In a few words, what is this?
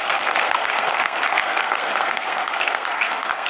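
audience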